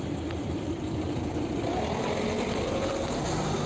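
Steady rumble of street traffic, with a vehicle engine hum growing a little louder from about halfway through.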